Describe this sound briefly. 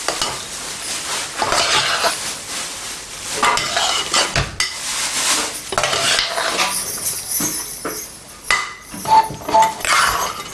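A metal spoon stirring thick, cooked-down carrot halwa in a pressure cooker pot, with irregular scrapes against the pot's metal base and sides.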